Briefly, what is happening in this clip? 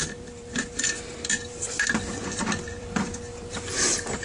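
Small metal clicks and taps of a seat-driving tool turning a brass needle seat into the cast top cover of a Zenith 28 carburetor.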